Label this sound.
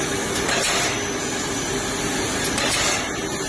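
bag-making machine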